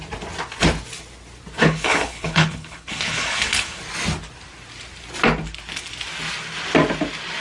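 Large cardboard shipping box being handled and opened: four sharp thumps and knocks as it is set down and worked open, with cardboard scraping and rustling between them, and bubble wrap crinkling near the end.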